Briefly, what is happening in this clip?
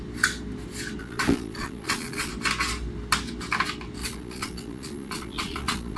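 Small hand cutters snipping and clicking on LED module wiring, with light scraping and handling of the wires: irregular, faint strokes with a few sharper snaps. A faint steady hum runs underneath.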